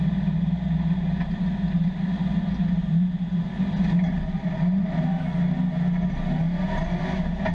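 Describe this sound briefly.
LS3 V8 of a 1987 Chevrolet Camaro race car running hard under racing load, heard from inside the cabin. It makes a loud drone whose pitch wavers only a little.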